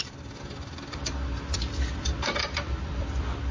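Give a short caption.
Ratchet clicking and metal tools clinking while the front control arm is unbolted from the steering knuckle with a T40 socket and a 21 mm wrench.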